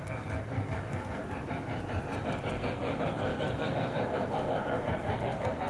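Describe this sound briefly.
Model Norfolk and Western streamlined steam locomotive running on three-rail O-gauge track.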